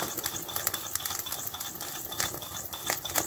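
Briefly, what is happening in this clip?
Toy steam engine's brass boiler heating up: dense, irregular crackling and sizzling ticks over a faint hiss.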